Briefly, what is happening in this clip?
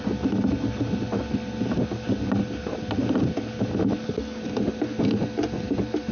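Plastic building bricks clicking and snapping as they are pressed together by hand.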